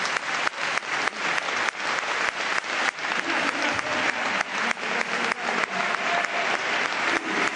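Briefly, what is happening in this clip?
Audience applauding in a large hall, the clapping falling into a steady rhythm.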